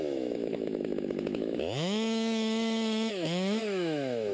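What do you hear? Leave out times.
Stihl MS200T top-handle two-stroke chainsaw running and cutting maple limbs, its engine pitch rising and falling over and over as the throttle is worked and the chain bites into the wood.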